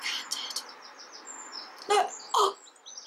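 A bird chirping in short, high, repeated trills, with two louder, lower cries a little over two seconds in.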